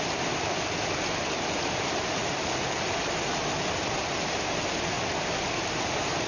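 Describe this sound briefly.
Heavy rain falling steadily on a street and trees: an even, unbroken hiss.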